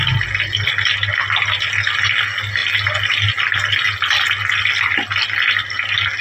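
Breaded chicken pieces deep-frying in hot oil in a kadhai: steady, dense sizzling and crackling, with a low hum underneath.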